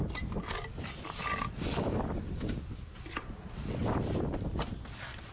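Wind buffeting the microphone, with scattered scrapes and light knocks of a steel trowel working mortar against brick.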